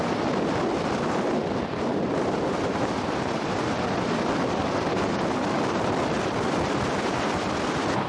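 Volcanic eruption: a steady, dense rushing noise from the erupting vent as it hurls glowing lava, with wind on the microphone. The higher part of the noise falls away near the end.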